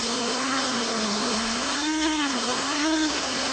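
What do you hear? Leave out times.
Yamaha Banshee's two-stroke twin-cylinder engine revving up and down as the quad is ridden.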